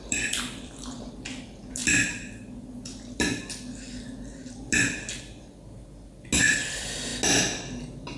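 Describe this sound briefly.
Close-up eating sounds of someone eating very spicy instant noodles: chewing, lip smacks and sharp breaths through pursed lips, in about seven separate bursts.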